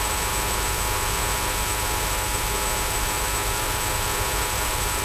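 Steady electrical hum and hiss from the sound system, with a thin high whine and no other sound standing out.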